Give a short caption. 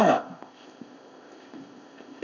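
People gagging and retching at the taste of a dog-food-flavoured jelly bean.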